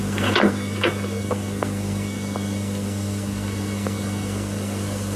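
A few knocks and light clicks of small objects being handled on a dressing table, the loudest about half a second in, over a steady low electrical hum.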